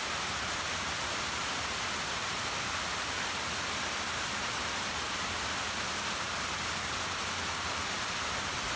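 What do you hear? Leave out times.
Waterfall: the steady rush of falling water, an even hiss that does not change.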